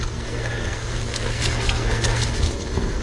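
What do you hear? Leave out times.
Trek FX2 hybrid bicycle rolling along a forest trail, with a steady low rumble and scattered mechanical clicks and rattles from the bike.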